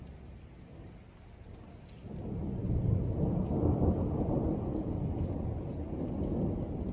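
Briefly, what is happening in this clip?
Thunder rolling.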